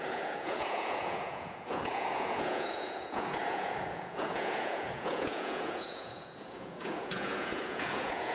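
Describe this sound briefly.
Squash rally: the ball is struck by rackets and smacks off the court walls in quick, uneven knocks. Shoes squeak sharply on the wooden floor, and there are a few deeper thuds from footwork in the later part.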